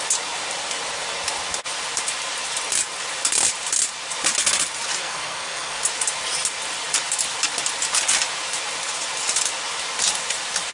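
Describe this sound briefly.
Bicycle parts handled on a repair stand: scattered clicks, knocks and chain rattles over a steady hiss.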